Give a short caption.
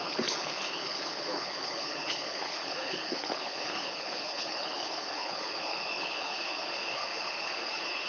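Steady insect chorus.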